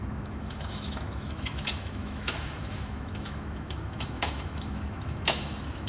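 Scattered small clicks and knocks of earth wires being handled and pushed into a plastic earth terminal bar in a breaker panel, over a steady low hum. The sharpest click comes near five and a half seconds in.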